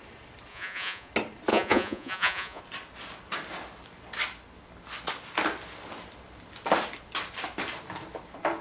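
A scatter of irregular light clicks and knocks, then, near the end, the 3018 CNC's X-axis stepper motor starts a 50 mm move: a whine that rises quickly in pitch as it accelerates and settles into a steady high whine.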